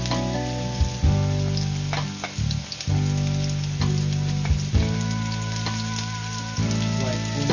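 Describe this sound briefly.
Chopped garlic and onion sizzling in hot olive oil in a nonstick frying pan, with a spatula stirring and scraping through them, making scattered clicks against the pan.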